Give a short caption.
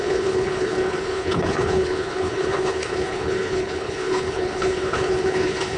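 A steady electric hum with a few light knocks and clicks from hands working in the engine bay.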